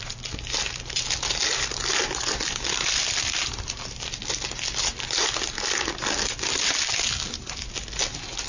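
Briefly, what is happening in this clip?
Foil trading-card pack wrappers (Panini Donruss Optic hobby packs) being torn open and crinkled by hand, the foil crackling in repeated irregular bursts throughout.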